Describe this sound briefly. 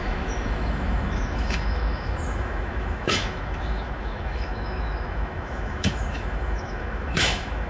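Firewood logs knocking together as they are taken from a bulk bag and dropped into a crate.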